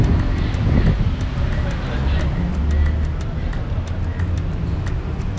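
Low rumble of road traffic, with faint voices in the background.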